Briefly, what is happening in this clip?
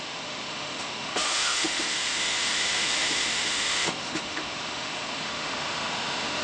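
Print-and-apply labelling machine running.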